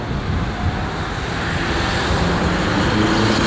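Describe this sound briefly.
British Rail diesel locomotive engines running with a low, steady drone.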